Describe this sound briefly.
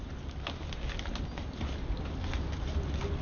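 Marinade being stirred in a wooden bowl with a silicone basting brush: soft scraping with frequent small clicks and crackles over a steady low hum. A dove coos in the background.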